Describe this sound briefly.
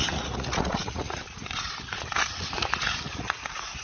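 Ice skate blades scraping and clicking on natural lake ice in a series of irregular strokes.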